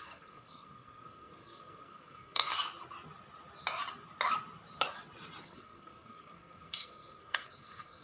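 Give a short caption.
Metal spoon scraping and knocking against plastic bowls as chunks of raw chicken are scooped into a food-chopper bowl: short, sharp clinks and scrapes at irregular intervals, about a dozen in all.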